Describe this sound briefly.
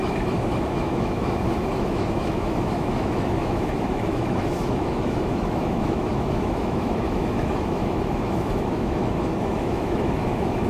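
Moscow metro escalator running while being ridden up its long incline: a steady mechanical rumble with a faint high whine.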